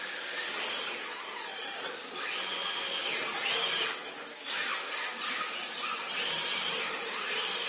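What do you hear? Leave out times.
Electric motors of 1/10 scale RC drift cars whining, the pitch climbing, holding and dropping again several times with the throttle, over a steady hiss of the cars sliding on polished concrete.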